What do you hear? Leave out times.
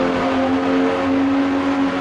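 Diesel Dodge pickup's Cummins engine at full throttle pulling a weight-transfer sled.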